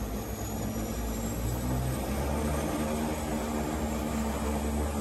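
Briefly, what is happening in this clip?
The twin Pratt & Whitney PT6A turboprop engines and propellers of a DHC-6-300 Twin Otter seaplane running, heard from inside the cockpit: a steady, loud drone with a high whine that slowly rises and falls in pitch.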